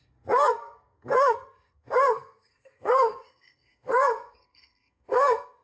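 A medium-sized tan dog barking six times, about one bark a second, each bark rising then falling in pitch. These are demand barks for a ball the owner is withholding.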